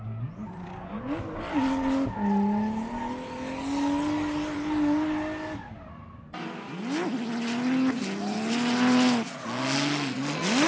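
Nissan Skyline GTR R33's RB26DETT twin-turbo straight-six revving up and down repeatedly while drifting, over tyre squeal. The sound changes abruptly about six seconds in, where a second drift run begins.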